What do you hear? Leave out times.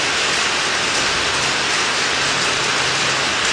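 Heavy rain pouring down steadily, falling on a corrugated metal roof and a flooded car park.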